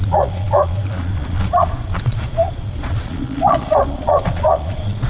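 A dog barking in short single barks: two close together at the start, one or two more a second or so later, then a quick run of four about three and a half seconds in, over a steady low hum.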